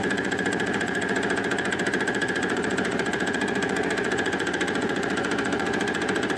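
Milling machine fly-cutting a cam profile with an offset boring head in steel drill rod. It is an interrupted cut: the single cutter strikes the work as it sweeps past on each turn, making a rapid, even clatter over the machine's steady whine.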